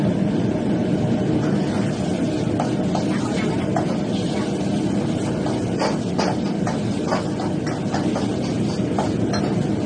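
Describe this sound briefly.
Stir-frying vegetables in a wok on a gas wok burner: a metal ladle scrapes and clinks against the wok several times over a steady background rush.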